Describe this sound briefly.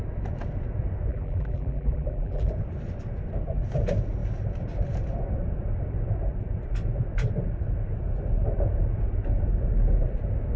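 Tohoku Shinkansen train heard from inside the carriage, running: a steady low rumble from the wheels and running gear.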